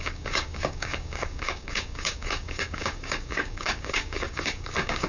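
Tarot deck being shuffled by hand: a quick run of sharp card slaps, about five or six a second, starting just after the beginning and stopping near the end.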